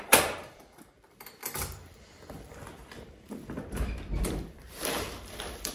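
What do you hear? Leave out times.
A door being opened and shut.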